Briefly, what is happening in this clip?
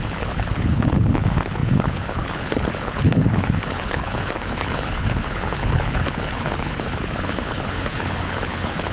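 Steady light rain pattering on an umbrella, a dense spray of small drop ticks.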